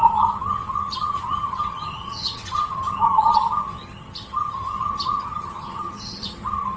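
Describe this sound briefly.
Zebra dove (perkutut) cooing.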